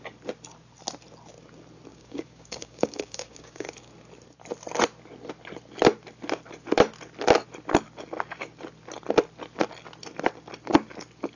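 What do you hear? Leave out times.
Close-miked biting and chewing of crispy fried chicken drumsticks: many sharp, irregular crunches of the fried coating with wet chewing between them.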